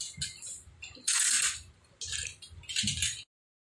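Metal hand tools clattering and scraping as they are taken from a hanging tool holder: a few short rattles, the loudest about a second in, stopping abruptly after about three and a half seconds.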